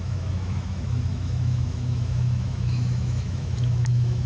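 A steady low mechanical hum, with one sharp click about three and a half seconds in.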